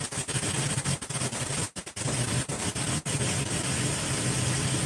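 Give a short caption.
Beef sizzling in a stainless steel wok as it is stir-fried, a steady hiss.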